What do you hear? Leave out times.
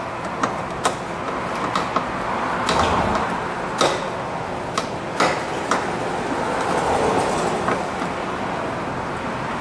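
Irregular sharp clicks and clinks of screws and metal parts being handled as a blower motor's mounting screws are started by hand.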